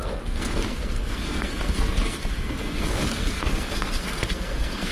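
Mountain bike rolling down a leaf-covered dirt trail: steady tyre rumble and wind on the microphone, with a few light clicks from the bike. No freewheel ratchet buzz is heard, because the rear wheel runs a Kappstein SF-Hub silent roller-clutch freewheel.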